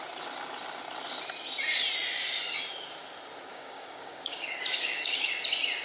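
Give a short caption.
Eastern gray squirrel giving its mournful distress call after being pursued by a barred owl. The calls come in three bouts.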